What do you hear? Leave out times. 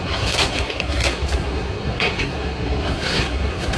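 Scissors snipping through the paper liners of small metal tins: a string of short, crisp snips at irregular intervals, with paper rustling between them.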